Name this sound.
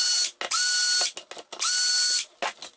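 cordless drill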